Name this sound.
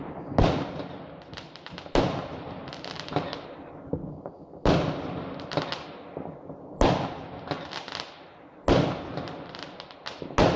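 fireworks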